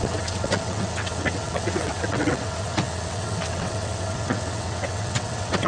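Scattered light knocks and clicks of someone stepping into a loaded steel shipping container and handling the equipment stacked on a crate, over a steady hum.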